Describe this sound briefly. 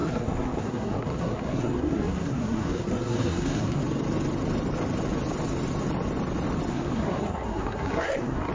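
Motorcycle engine running steadily under way, with wind noise.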